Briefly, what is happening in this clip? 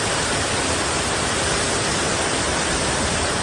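Floodwater of a swollen river rushing through a dam's spillway gates.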